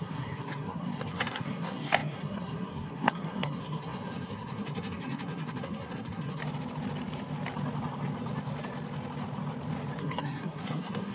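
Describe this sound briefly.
Coloured pencil scratching softly across paper as a page is coloured in, with a few sharp light clicks along the way. A steady low hum sits underneath.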